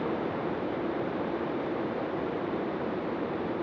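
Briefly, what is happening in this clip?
Rotax engine and propeller of a Zenith STOL CH 701 light aircraft running steadily in cruise flight, mixed with a heavy rush of wind. A faint steady hum sits under the noise.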